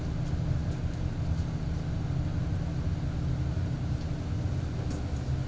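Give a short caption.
Steady low rumbling hum of the room's background noise.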